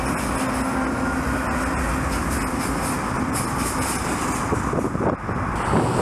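Several Union Pacific diesel locomotives passing close below, their engines running with a steady drone and the wheels rolling on the rails. The drone's held tone stops about two-thirds of the way through, as the last unit goes by.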